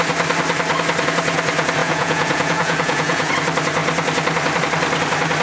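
A drum played in a fast, even roll of many strokes a second, with a steady low ring underneath.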